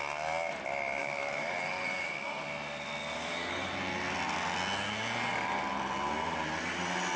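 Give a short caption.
Several motorcycle engines revving as the bikes ride past one after another, their pitch rising and falling as they accelerate.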